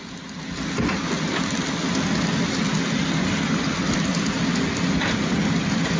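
N scale passenger cars rolling along the track, a steady rolling rumble that grows louder in the first second. A sharp click about a second in and another about five seconds in.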